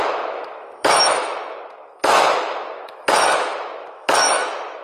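Five 9mm shots from a SCCY DVG-1 striker-fired micro-compact pistol, fired about one a second, each with a long echoing tail. A high ring follows three of them.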